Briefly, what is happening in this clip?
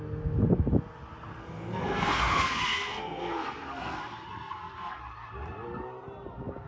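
Nissan 240SX drift car's engine revving up and down as it drifts.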